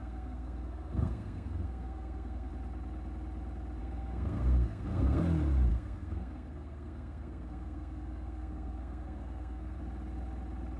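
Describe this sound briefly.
Kymco Quannon 125 motorcycle's single-cylinder engine idling steadily, with several short throttle blips where the revs rise and fall back.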